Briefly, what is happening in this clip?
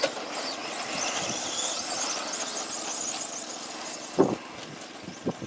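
Radio-controlled short course trucks racing on a dirt and grass track.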